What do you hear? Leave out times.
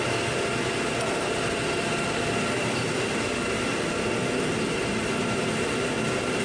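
Electric motor and hydraulic pump of a cocoa butter press running, a steady whine over a hiss with no change in pitch or level.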